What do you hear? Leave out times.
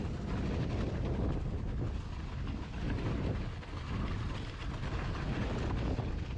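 Electric mountain bike descending rough, snowy moorland: a steady rush of wind on the handlebar camera's microphone mixed with tyre and trail noise and scattered rattles from the bike.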